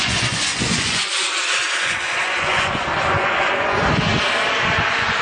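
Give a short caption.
Turbine engines of a radio-controlled scale A-10 Warthog model jet making a pass.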